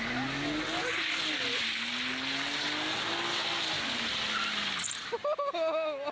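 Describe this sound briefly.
A car engine held at high revs while the tyres spin and screech through a smoky burnout donut, the revs rising and falling.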